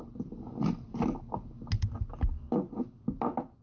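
Irregular plastic clicks, taps and rattles of a GoPro Hero 8 action camera being handled to take its battery out, with a couple of duller knocks about two seconds in.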